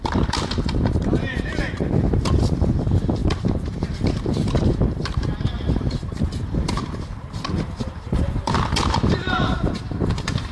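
Frontenis ball being struck by rackets and cracking off the court walls: many sharp knocks at uneven intervals in a rally.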